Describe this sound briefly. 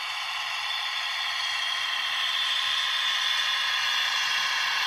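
Howes sound decoder in a Bachmann OO gauge Class 150 diesel multiple unit model playing a recorded Class 150 diesel engine through its small speaker as the model pulls away, growing louder as it approaches.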